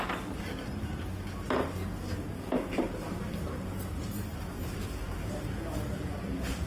Soundscapes > Urban
Morning in an italian Café, Bologna (Bar Zanarini)